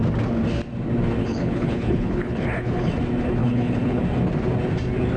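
Sheboygan Light, Power & Railway Co. car 26, an electric interurban car, running along the track: a steady low hum with wheel-on-rail noise. The level dips briefly about half a second in.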